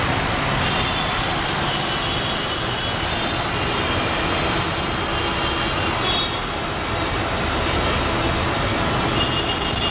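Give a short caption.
Road traffic heard from inside a moving vehicle.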